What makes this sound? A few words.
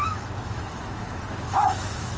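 dog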